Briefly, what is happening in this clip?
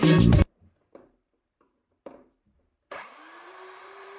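Rotary hammer driving the spindle of a homemade wood lathe.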